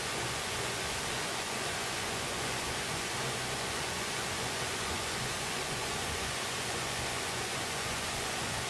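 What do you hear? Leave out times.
A 69-foot waterfall plunging off a cliff into its pool.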